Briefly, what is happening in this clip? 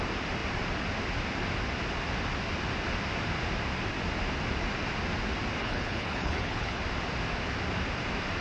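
Snoqualmie Falls roaring: a steady, even rush of falling water with a deep low rumble.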